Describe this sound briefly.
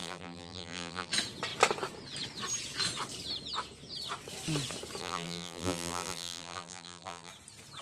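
Kitchen knife chopping chillies on a wooden cutting board in quick regular taps, with chickens clucking in the background.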